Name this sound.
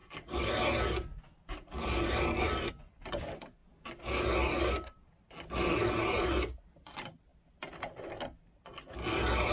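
file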